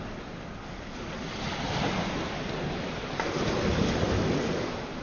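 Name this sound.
ocean waves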